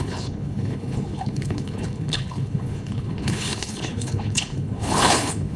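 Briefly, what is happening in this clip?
Close-miked eating of whole prawns in chili soy marinade.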